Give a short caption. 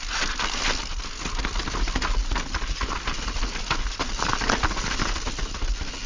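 Privateer 161 enduro mountain bike riding hard down a wet, rough trail: a constant dense clatter of chain slap, suspension and frame knocks, and tyres over roots and stones, over a steady low rumble.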